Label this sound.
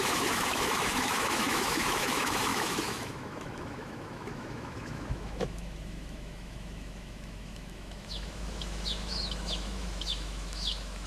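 wind and water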